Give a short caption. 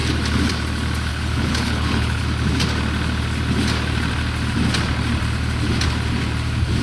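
Tractor engine running steadily while pulling a Case 230 small square baler through hay.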